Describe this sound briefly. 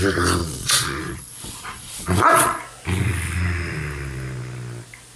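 Belgian Malinois making long, low grumbling groans, the vocal fussing of a dog demanding attention.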